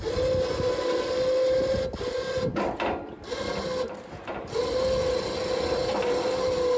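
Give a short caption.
Crane winch motor whirring in short stop-start runs as it hoists waterlogged shopping carts.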